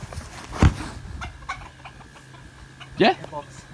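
A single heavy thud about a second in as a shoulder throw (ippon seoi nage) drives a heavy grappling dummy, with the thrower on top of it, onto grass.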